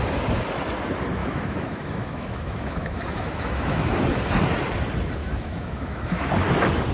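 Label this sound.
sea waves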